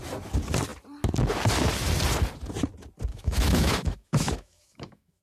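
Rubbing and knocking of a phone being handled right against its microphone, in several long scraping stretches, then a couple of short taps near the end.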